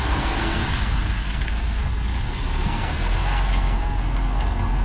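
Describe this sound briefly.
Heavy diesel engines of a bulldozer and dump trucks working steadily.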